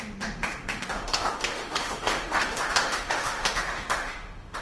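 A small audience clapping, with individual claps heard distinctly. It thins out and dies away about four seconds in, with one last stray clap near the end.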